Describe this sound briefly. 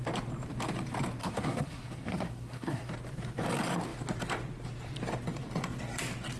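Irregular light metallic clicks and scrapes as a rusty steel fuel-pump retaining ring is lowered and worked into place over the pump module's flange on top of a fuel tank, over a steady low hum.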